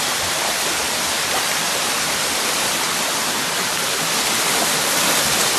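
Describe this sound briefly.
A steady, even rushing hiss with no distinct events in it.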